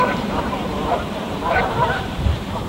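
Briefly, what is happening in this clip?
A flock of Canada geese honking faintly in repeated bursts of calls as they take flight.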